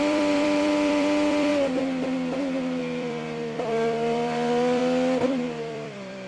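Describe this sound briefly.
IndyCar's turbocharged 2.2-litre V6 at full racing pace, heard onboard.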